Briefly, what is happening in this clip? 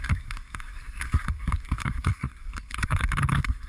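Skis sliding and scraping over packed snow, with wind buffeting a helmet-mounted camera's microphone.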